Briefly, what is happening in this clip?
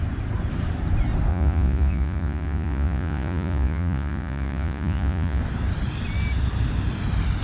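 Small battery-powered RC plane's electric motor and propeller buzzing overhead.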